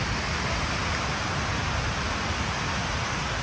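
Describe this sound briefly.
Wind buffeting the microphone, an uneven low rumble, over a steady rushing noise outdoors.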